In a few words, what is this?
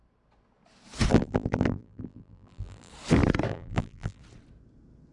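broom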